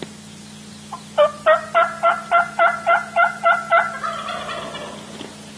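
A series of about ten loud turkey yelps, about four a second, trailing off into a quieter rattle.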